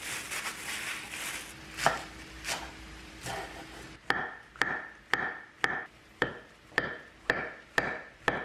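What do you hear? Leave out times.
A chef's knife slicing mushrooms on a wooden cutting board.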